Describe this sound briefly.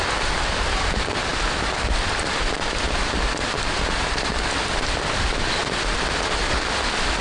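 Heavy tropical monsoon rain falling steadily and hissing on the ground.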